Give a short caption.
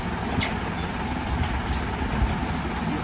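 A steady low background rumble, with a few light clicks and clinks of steel plates and bowls as people eat with their hands.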